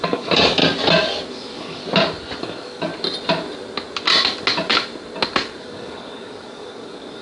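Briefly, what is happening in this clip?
Light clicks and clinks of a stainless steel pot and its glass lid being handled on a gas hob, in two short bunches, over faint room noise.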